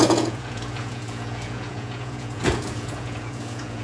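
Metal tongs clattering against a stainless steel frying pan, dying away within the first half-second. Then quiet kitchen room tone with a steady low hum and a single soft knock about two and a half seconds in.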